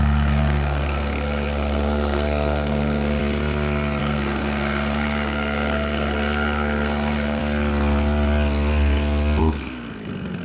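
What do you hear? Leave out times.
Makita DCS520 two-stroke chainsaw being pull-started: a run of irregular pulls and short loud bursts.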